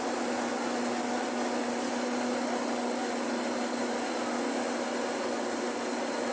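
Asphalt paver finisher's engine running steadily: an even mechanical drone with a constant low hum and no changes in pitch or level.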